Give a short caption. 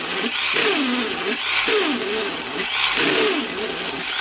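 Makita HP2040 corded hammer drill in hammer mode, driving a 1-inch spade bit into wood at high gear: the motor's pitch sags again and again under load and recovers.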